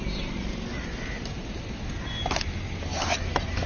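Busy fishing-harbour ambience: a steady low rumble like engine traffic, with a few short sharp knocks and clicks in the second half.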